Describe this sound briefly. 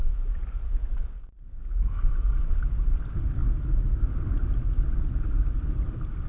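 Wind buffeting the microphone with a steady low rumble, over water splashing and lapping against an aluminium canoe as it is paddled through choppy water.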